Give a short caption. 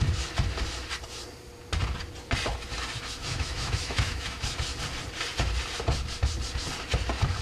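A damp towel wiped round and round the glassine-wrapped outsides of rocket motor propellant grains, a continuous scuffing rub, to wet them before gluing. A few light knocks come as grains are stood back on the table.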